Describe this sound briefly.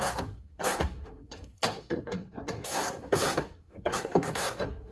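Ratchet wrench clicking in quick runs as the trunk deck lid's hinge bolts are tightened.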